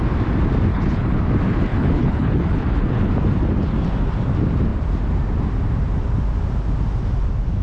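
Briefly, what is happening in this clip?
Car driving.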